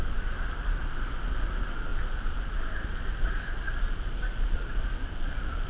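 Wind buffeting a GoPro's microphone, a steady low rumble, over a faint steady higher hum.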